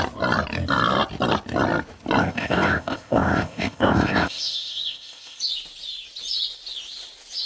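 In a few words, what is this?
animal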